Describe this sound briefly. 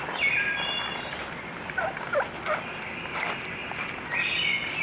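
Wild turkeys gobbling and calling.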